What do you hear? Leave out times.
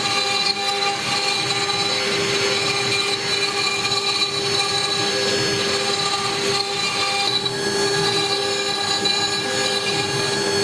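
CNC-6090 router spindle running with a steady whine as its bit mills wet sandstone, with a grinding cutting noise underneath.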